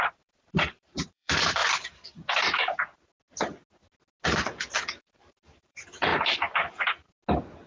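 Tarot cards being handled and shuffled on a tabletop: a run of short, irregular rustles and taps with brief gaps between them.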